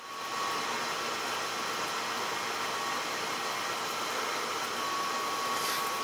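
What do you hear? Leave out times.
Metal lathe running with its turning tool cutting along a spinning metal bar on a repeat turning pass: a steady mechanical noise with a thin high whine that comes and goes.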